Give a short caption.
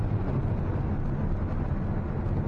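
Combine harvester running steadily while harvesting corn, heard from inside the cab: an even, loud, low drone of the engine and threshing machinery.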